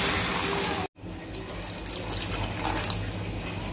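Water poured in a stream into a hot pan of fried onion-tomato masala, a loud splashing, hissing pour. It cuts off abruptly about a second in, leaving a quieter low hum with faint crackles from the pan.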